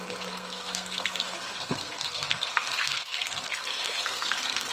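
Boiled, seasoned cassava pieces deep-frying in hot oil in a wok: a steady, busy crackling sizzle.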